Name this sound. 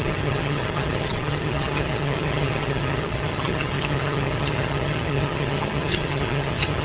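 car cabin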